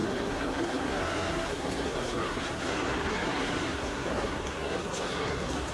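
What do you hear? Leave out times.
A narrow-gauge train hauled by a Shay geared steam locomotive running past, a dense rumble with wheels clicking over the rail joints.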